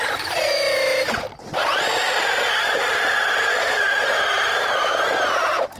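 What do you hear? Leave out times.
Electric RC car motor and drivetrain whining at full throttle while the car is held down under a foot and its wheels spin.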